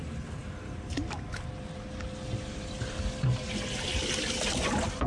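Water splashing and trickling aboard a small fishing boat, with two hard knocks, about halfway and near the end, over a steady hum.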